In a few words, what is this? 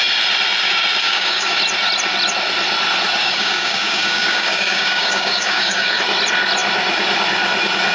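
bird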